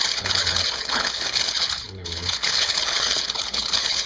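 Parchment paper crinkling and crunching as it is folded and pressed by hand over a lump of warm, cornstarch-dusted homemade clay, a dense run of fine crackles throughout.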